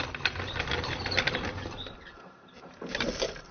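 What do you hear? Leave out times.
A gramophone running with a record on its turntable.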